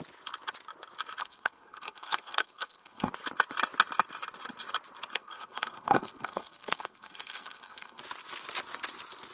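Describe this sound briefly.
Masking tape being peeled and crumpled by hand: a dense, irregular string of crackles, rips and crinkles with a few sharper snaps.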